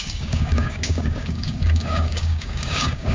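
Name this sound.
carabiners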